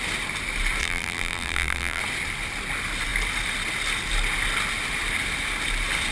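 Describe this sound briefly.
River whitewater rushing and splashing around a whitewater kayak and its paddle blades as it runs a rapid: a steady wash of water noise.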